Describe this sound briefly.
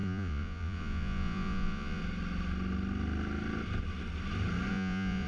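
The engine of a moving road vehicle, its revs rising and falling again and again as it speeds up and slows, over a steady rush of road and wind noise.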